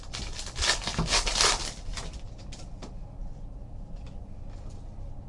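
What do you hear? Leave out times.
A foil trading-card pack being pulled open.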